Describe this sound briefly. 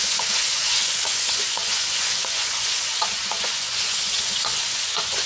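Chopped onion and green capsicum frying in hot oil in a wok, a steady sizzling hiss, stirred with a wooden spoon.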